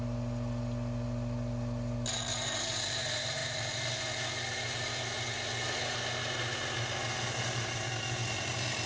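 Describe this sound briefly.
Stained glass ring saw running with a steady motor hum.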